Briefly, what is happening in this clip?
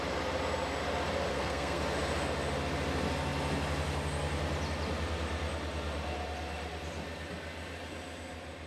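JR Kyushu KiHa diesel railcar pulling away from the station, its diesel engine running and working harder as the train accelerates.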